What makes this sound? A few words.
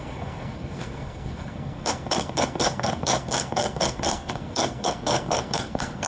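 hobby knife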